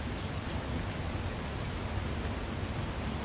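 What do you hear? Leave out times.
Light rain falling steadily on trees, an even patter of drops. Faint high chirps come and go above it.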